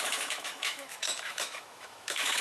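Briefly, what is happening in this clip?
Dry leaf litter and brush rustling and crunching in three bursts, with scattered sharp clicks and twig snaps; no engine running.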